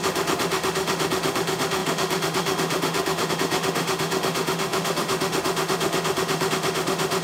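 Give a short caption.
CNY E900 computerized embroidery machine stitching a design: a fast, even clatter of needle strokes over a steady machine hum as the embroidery unit moves the hoop.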